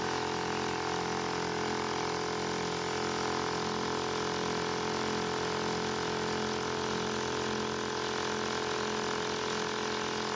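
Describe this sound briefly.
Small outboard boat motors running steadily at cruising speed, an even drone with no change in pitch, over the hiss of water along the hulls.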